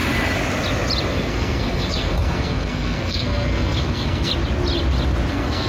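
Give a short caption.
Low, steady vehicle rumble with traffic noise.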